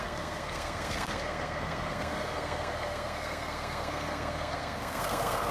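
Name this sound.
engine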